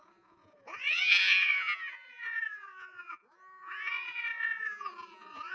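Domestic cats caterwauling in an aggressive face-off. The first long yowl starts about half a second in, rising and falling in pitch, and a second long yowl follows, wavering and ending in a rising-then-falling wail.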